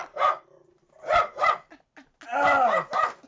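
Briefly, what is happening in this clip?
A dog barking in a rapid series of short barks, in several clusters.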